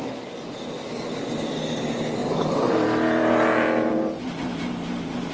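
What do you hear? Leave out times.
NASCAR Cup Series stock cars' V8 engines at racing speed.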